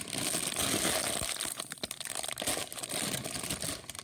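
A thin plastic bag of LEGO bricks crinkling as it is shaken and emptied, the small plastic pieces clattering out onto a pile of bricks, with two sharper clacks, the louder one past the middle.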